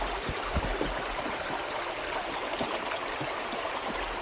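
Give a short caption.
Steady rush of a stream running over rocks, with a few short knocks of footsteps on stones.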